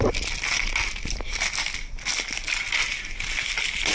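Plastic shrink wrap on a Blu-ray case crinkling and crackling in irregular bursts as it is cut and pulled off.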